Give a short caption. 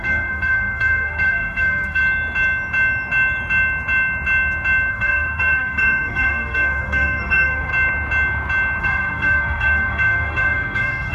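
Grade-crossing warning bell ringing steadily in a rhythmic pulse as a diesel freight train approaches, its low rumble growing louder. The lead locomotive, an NS SD70ACe, sounds its horn in two long blasts.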